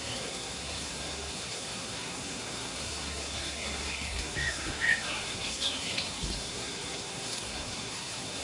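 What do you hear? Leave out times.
Steady rush of water, as from a waterfall or rain.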